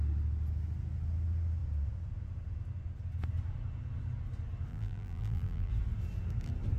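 Steady low rumble of a double-decker bus in motion, heard from inside on the upper deck, with a couple of faint clicks and rattles.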